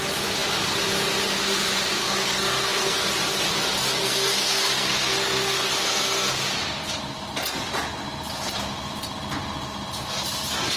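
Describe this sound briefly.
GTW 4-12 automatic stirrup bending machine for deformed rebar running: a steady machine hum and whir as it feeds and bends bar.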